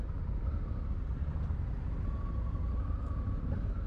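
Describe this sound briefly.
Riding noise on a Honda Africa Twin CRF1100 motorcycle: a steady, heavy low rumble of the engine and wind on the microphone while under way.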